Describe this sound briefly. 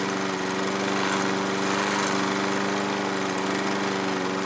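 Lawn mower engine running steadily while mowing.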